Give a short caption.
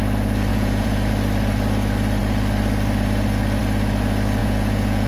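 Massey Ferguson GC2310 compact tractor's diesel engine running steadily.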